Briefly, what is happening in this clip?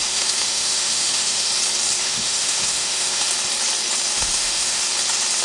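Goose hearts sizzling steadily in a frying pan, with a few light clinks of a fork against a bowl.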